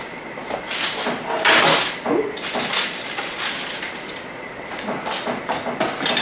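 Kitchenware clattering: a baking tray and plate being knocked and set down on the counter while just-baked croissants are moved off the tray, a series of short clanks with the loudest about one and a half seconds in.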